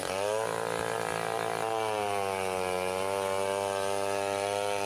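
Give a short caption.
Stihl chainsaw ripping lengthwise through a mahogany log, running at high revs under load. Its pitch dips briefly and recovers several times.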